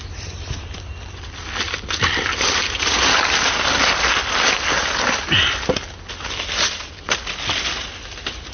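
Dry leaves, twigs and ash scraped with a stick and then gathered by hand: a dense stretch of crunching in the middle, then a few sharp snaps near the end.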